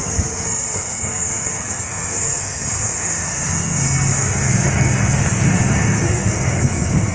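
Jet aircraft engines running: a steady high whine over a broad rumble, with a low drone coming in about halfway through.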